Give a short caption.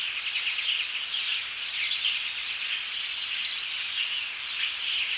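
A chorus of many birds chirping and calling at once, dense and continuous, with no single voice standing out.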